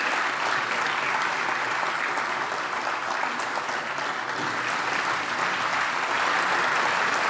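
Audience applauding steadily, a dense even clapping that holds throughout.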